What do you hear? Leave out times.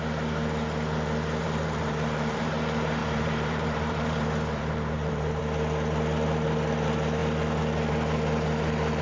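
David Brown tractor engine idling steadily.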